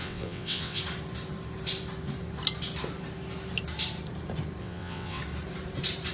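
A silicone spatula stirring powder into water in a pot: a series of short, soft swishes and scrapes, with one sharp tick partway through.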